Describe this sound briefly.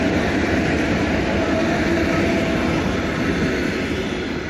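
ED9M electric multiple unit passing on the rails.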